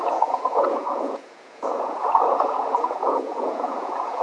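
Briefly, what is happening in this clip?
Underwater camera audio of churning, gurgling water, played back through laptop speakers so it sounds thin and boxy.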